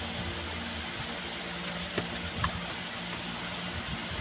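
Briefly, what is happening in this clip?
Steady low hum under scattered light clicks and soft low thumps, the small handling and mouth noises of people eating pizza at a table.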